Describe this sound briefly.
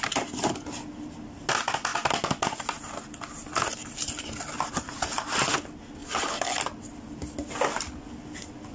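Hands unboxing fashion dolls: crinkling plastic packaging and rustling cardboard boxes.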